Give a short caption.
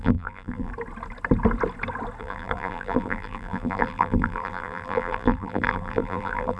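Choppy lake water slapping and splashing against a moving kayak's hull close by, an irregular run of small splashes over a constant wash of water.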